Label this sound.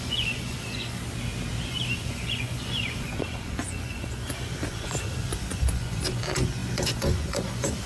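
door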